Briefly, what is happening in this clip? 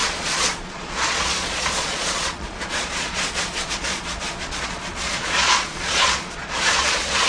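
Gritty scrubbing of a new plastic gold pan with a scratchy sponge, dish soap and dirt, in rapid rasping strokes. The grit scours off the factory oil to season the pan so that gold won't float.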